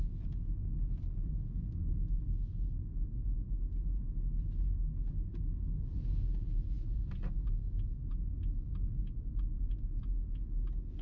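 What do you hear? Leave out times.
Inside the cabin of a BMW 1 Series (F20) driving slowly: a steady low rumble of engine and road.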